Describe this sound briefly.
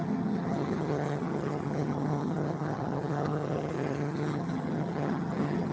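BriSCA F1 stock cars' V8 engines racing past on the oval, several at once, their pitch rising and falling again and again as they rev up and back off through the bends.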